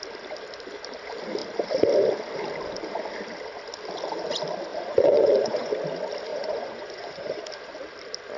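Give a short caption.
Muffled underwater water noise picked up by a camera below the surface while snorkeling.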